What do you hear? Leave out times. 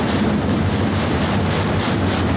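Many tapans, large double-headed Balkan folk drums, beaten together in a loud, continuous massed roll that makes a dense, steady rumble.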